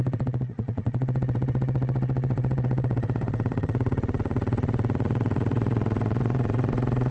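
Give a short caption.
Honda Monkey 125's single-cylinder four-stroke running through an Aodonly Racing high-mount aftermarket exhaust, heard close to the silencer while riding.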